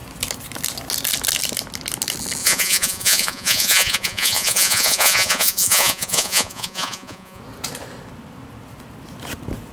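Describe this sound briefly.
Foil wrapper of an Upper Deck hockey card pack crinkling and tearing as it is ripped open by hand.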